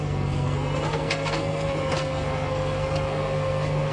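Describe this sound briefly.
Heavy diesel earthmoving machinery, a large excavator and a crawler bulldozer, running under load with a steady low engine drone.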